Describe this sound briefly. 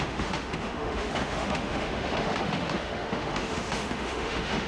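Passenger cars of a steam train rolling past, their wheels clattering over the rail joints in a continuous, uneven clickety-clack.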